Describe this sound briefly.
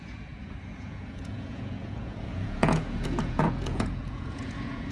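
Metal carabiners being handled, clinking and clicking against each other and the table in scattered sharp clicks, over a steady low rumble in the background.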